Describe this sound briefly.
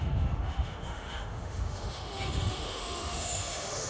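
Black Horse Viper XL RC jet's 100 mm Wemotec electric ducted fan flying past.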